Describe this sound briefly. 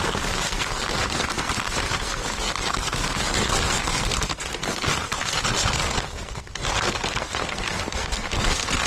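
Dry concrete mix pouring from a paper bag into a post hole, a steady gritty rush of sand and gravel spilling onto the soil.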